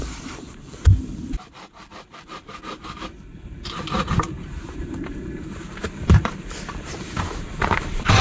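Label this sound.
hatchet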